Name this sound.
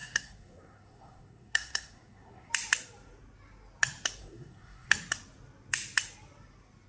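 button panel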